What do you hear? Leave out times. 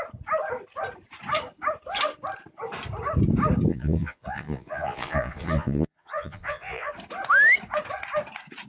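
Working kelpie barking over and over while it backs over sheep packed in a race.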